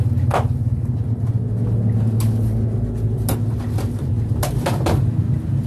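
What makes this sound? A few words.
cardboard box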